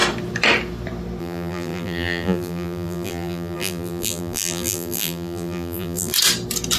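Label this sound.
kitchen utensils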